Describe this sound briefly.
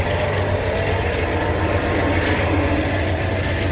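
Amtrak Superliner bilevel passenger cars rolling slowly past as the train pulls away from the station: a steady rumble of steel wheels on rail with light clickety-clack.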